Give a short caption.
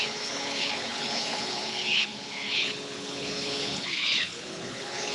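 A steady engine drone made of several pitched tones.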